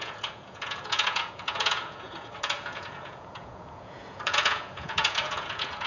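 Steel lawn roller pushed over grass, its handle and axle clinking and rattling with short metallic clicks in uneven bursts, quieter for a moment about halfway through.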